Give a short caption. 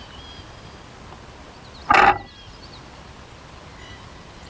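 Knocks and handling noise from an angler moving about in a kayak.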